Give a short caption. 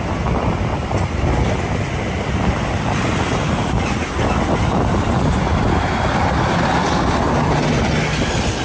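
A convoy of cars and trucks driving past.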